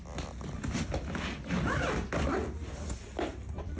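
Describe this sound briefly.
Zipper of a hard-shell suitcase being pulled around its edge in a series of rasping strokes, with a few sharp clicks and knocks as the case is handled.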